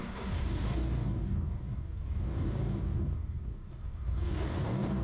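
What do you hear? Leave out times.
Turbocharged BMW M50 straight-six in an E46 Compact, heard from the cabin.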